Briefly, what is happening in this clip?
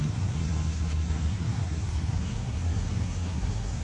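Steady low rumble of road traffic.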